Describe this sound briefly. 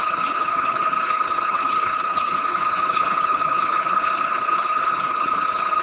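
Face mill on a rectangular milling machine cutting a metal base frame: a loud, steady high-pitched whine with a few fainter overtones over a hiss of cutting noise.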